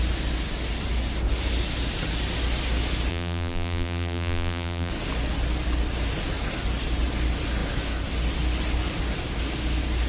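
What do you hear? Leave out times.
Iron fitted with a Teflon-coated iron shoe being glided back and forth over a shirt: a soft, steady hiss of the plate sliding on fabric.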